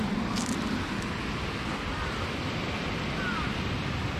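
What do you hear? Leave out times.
Steady wind noise on a small action-camera microphone: a constant low rumble and hiss.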